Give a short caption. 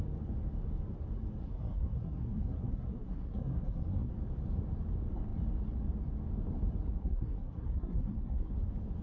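Steady low road and engine rumble of a car driving along a city boulevard.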